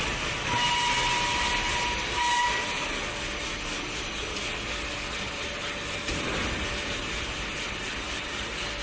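Automatic band saw cutting machine for maxi-roll paper logs, with its conveyor, running with a steady mechanical noise. Two short high whines with a hiss come through it, about a half and two seconds in.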